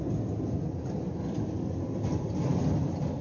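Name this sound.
truck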